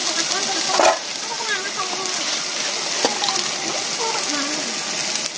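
Onion gravy sizzling steadily as it fries in a steel kadai on a gas stove. There is a sharp knock about a second in and a smaller one a little after three seconds.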